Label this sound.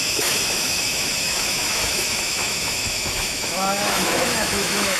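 insects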